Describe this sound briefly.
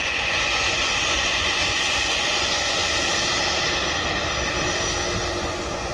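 An airliner's engines running as the plane passes.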